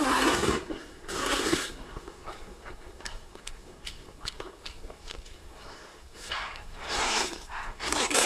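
Close-up eating sounds: two loud slurps as a mouthful of glass noodles is sucked in, then wet chewing with many small clicks, and two more loud bursts near the end as a slice of fatty pork belly is bitten into.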